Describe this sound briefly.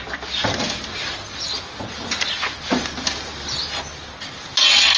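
Cloth wiping and rubbing over a plastic television cabinet and its wooden stand shelf, with small scattered taps and knocks.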